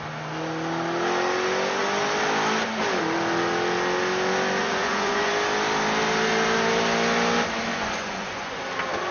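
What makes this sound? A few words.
race car engine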